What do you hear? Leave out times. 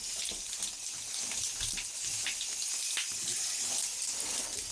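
Water running from a handheld shower head and splashing onto a cold fogger in a bathtub, with knocks and rubbing as the unit is handled and scrubbed with a sponge.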